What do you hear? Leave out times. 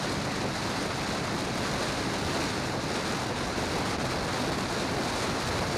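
Steady wind rush buffeting the microphone of a camera on a motorcycle riding at highway speed, mixed with the bike's engine and road noise. Loud and unchanging, with no separate events.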